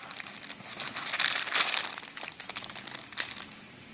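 Clear plastic bags around coiled cables crinkling and crackling as they are handled, densest about a second or two in, with a sharp crackle about three and a half seconds in.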